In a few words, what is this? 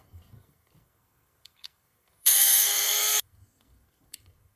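rotary tool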